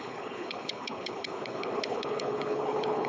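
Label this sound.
ticking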